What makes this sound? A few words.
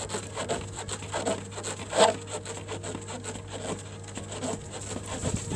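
footsteps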